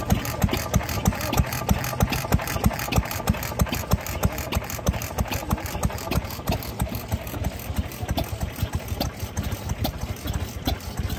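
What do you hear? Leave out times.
Vintage Japanese single-cylinder farm stationary engine running at idle, giving an even train of sharp exhaust beats.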